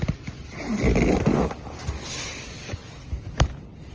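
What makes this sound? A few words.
food pouch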